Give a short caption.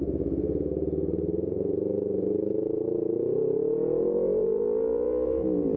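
Kawasaki Ninja 250 with an aftermarket exhaust running under way, heard through the action camera's own microphone.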